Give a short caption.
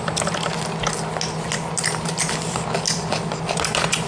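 Two people eating chicken biryani and chicken tangdi kabab with their hands: chewing and many small irregular clicks from mouths and from fingers picking through rice and chicken. A steady low hum runs underneath.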